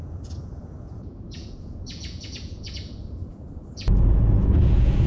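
Birds chirping a few short calls over a quiet low background. About three and a half seconds in, a loud low rumble starts suddenly and becomes the loudest sound.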